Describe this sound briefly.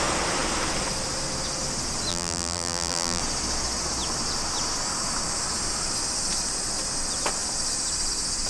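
Steady, high-pitched chorus of cicadas.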